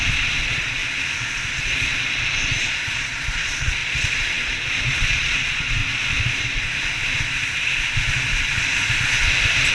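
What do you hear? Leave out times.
Fischer RC4 World Cup race skis carving down hard-packed groomed snow, a steady scraping hiss, with wind buffeting the microphone.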